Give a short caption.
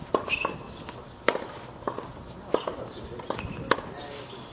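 Tennis ball being struck by rackets and bouncing on a hard court during a rally.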